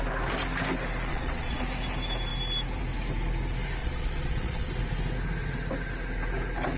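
JCB 3DX backhoe loader's diesel engine running steadily as the bucket works a heap of broken stone, with a few clatters of stone against the steel bucket about half a second in and again near the end.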